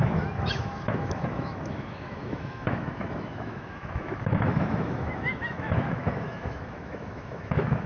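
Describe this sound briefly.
Fireworks display.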